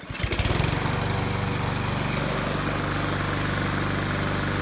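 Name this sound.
lawn mower engine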